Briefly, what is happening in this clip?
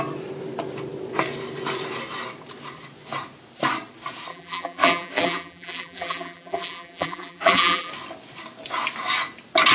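Wooden spatula stirring pasta and beans around a frying pan, in irregular scrapes and knocks against the pan.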